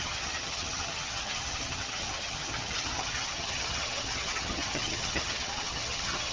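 Steady rushing and splashing of an artificial waterfall pouring into a pool.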